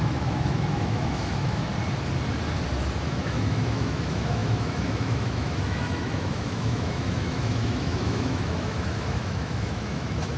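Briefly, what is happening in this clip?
Steady road traffic on a busy city street, with vehicle engines running and passing close by in a continuous low rumble that swells and eases.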